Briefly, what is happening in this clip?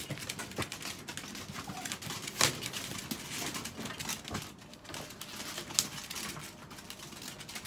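Irregular clicks, taps and rattles from wire dog crates being handled, mixed with the rustle of a plastic floor tarp underfoot.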